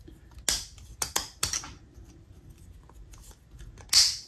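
Small plastic locomotive parts being handled: the gear cover of an HO-scale Bachmann F7 truck clicking into place, with a handful of sharp clicks between about half a second and two seconds in and a brief scrape near the end.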